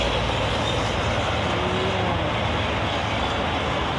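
Steady noise of multi-lane highway traffic, with cars, vans and trucks passing continuously.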